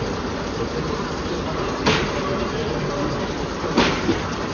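Locomotive moving slowly onto a turntable: a steady low rumble, with a sharp clank about one and a half seconds in and two more close together about three and a half seconds in.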